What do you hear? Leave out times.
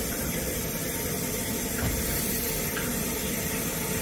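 Steam train running: a steady rushing hiss and rumble.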